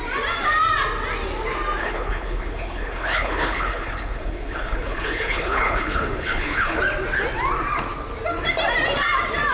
Brussels, Rue de Lausanne, schoolyard